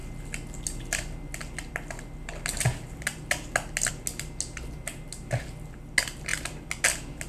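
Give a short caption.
Hands scooping rice-and-herb stuffing from a stainless steel bowl and packing it into a long green pepper: a run of irregular light clicks and taps.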